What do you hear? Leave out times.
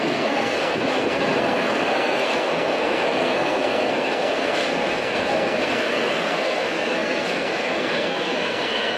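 Toronto Rocket subway train running along a station platform: a steady loud rumble of wheels on rail.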